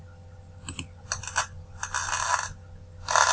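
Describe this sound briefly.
Welding sound played back from a slide.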